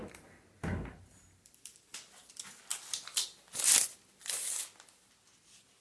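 Handling noise from a moving handheld camera: two dull thumps about a second apart, then scattered light clicks and rustling.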